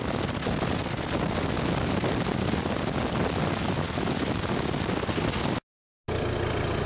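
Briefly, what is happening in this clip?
Wind buffeting the microphone together with road and engine noise of a car driving along, the camera held out of its window.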